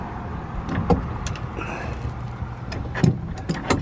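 Slip-joint pliers clicking and scraping against a heat-softened plastic sewer pipe piece as it is worked out of its fitting: a handful of sharp clicks in the second half, over a steady low hum.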